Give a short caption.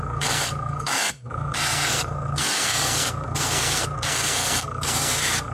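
Airbrush spraying paint in short passes.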